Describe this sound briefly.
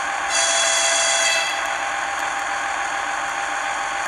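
Sound decoder in an HO-scale model of the JŽ 666-001 General Motors diesel locomotive, playing a diesel engine that settles and idles steadily through the model's small speaker.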